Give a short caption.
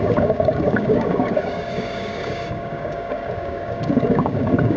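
Scuba diver breathing through a regulator underwater.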